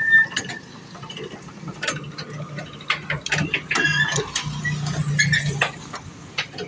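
Corrugated metal roller shutter being unlocked and opened: clicks, knocks and rattling of the metal slats, with short squeaks near the start and about three and a half seconds in.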